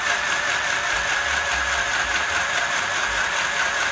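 Small 6-volt mini sewing machine running steadily, stitching through a double layer of canvas: a steady high motor whine with a fast rhythmic clatter of the needle. It starts up abruptly.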